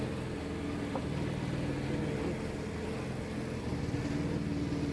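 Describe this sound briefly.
A motor engine running steadily, its pitch wavering a little, with a few faint clicks of a knife on a wooden cutting board as tuna is sliced.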